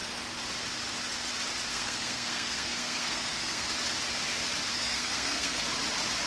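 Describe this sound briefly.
O-scale three-rail toy train running on the layout track.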